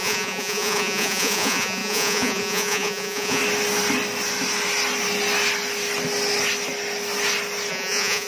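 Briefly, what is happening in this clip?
Euroclean WDX2 wet-and-dry vacuum cleaner running steadily, a high motor hum over the rush of suction.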